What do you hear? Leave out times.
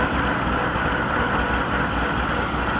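Vintage farm tractor engine running steadily as the tractor drives along the road.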